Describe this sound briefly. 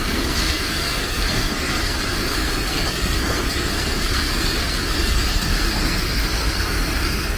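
Steady splashing of a fountain's water jets into a pool, over a constant low rumble.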